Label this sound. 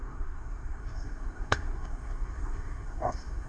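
golf club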